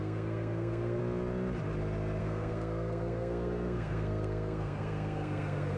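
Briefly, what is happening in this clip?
1999 Suzuki SV650S's 90-degree V-twin with an Akrapovic full exhaust system, heard from the rider's seat under way. The revs climb and drop several times through gear changes and throttle on and off.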